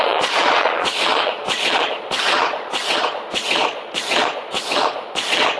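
Pistol shots from a Beretta 92-pattern handgun, fired one after another at a steady pace a little over half a second apart, about ten shots in all, each with a short echoing tail.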